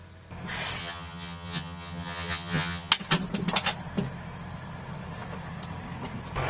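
Clicks and knocks of the RV's rear door latch and handle being worked as the door is opened. About two-thirds of the way in, a steady low engine hum from the parked trucks outside comes in and holds.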